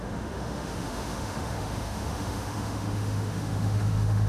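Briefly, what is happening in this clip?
Wind rushing over the microphone.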